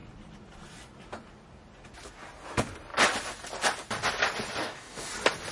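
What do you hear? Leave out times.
A folding camp cot being set up and handled.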